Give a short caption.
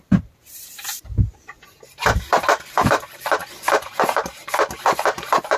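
Hand tool working wood.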